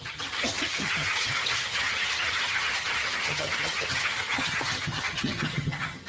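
Audience applauding for about five seconds, with a few voices faintly heard under the clapping, which thins out near the end.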